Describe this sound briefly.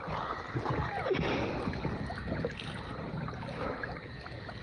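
Shallow water sloshing and splashing as a person wades barefoot through it.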